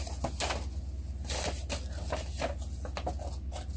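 Paper instruction leaflet rustling and crinkling in the hands as it is unfolded and turned, in short irregular bursts.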